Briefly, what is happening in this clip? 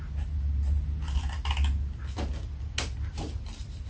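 Small scissors snipping through folded paper: a scattering of faint cuts and paper rustles, in small clusters, over a low steady background rumble.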